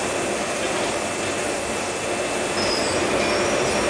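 Steady roar of a glassworks furnace and its burners and fans, even and unbroken, with a few faint high tones about three seconds in.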